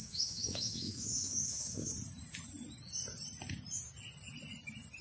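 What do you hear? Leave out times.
Outdoor insect drone, a steady high-pitched hiss like crickets or cicadas, with scattered short bird chirps over a low rumble.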